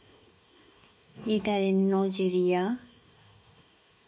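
Steady high-pitched chirring of insects in the background, with a woman's voice speaking for about a second and a half in the middle.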